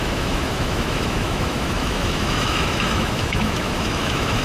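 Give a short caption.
Small sea waves washing and splashing against shoreline rocks, a steady wash that swells a little now and then.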